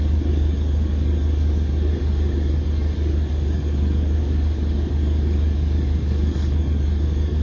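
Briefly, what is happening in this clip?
A car in motion, a steady low drone with no change in pace.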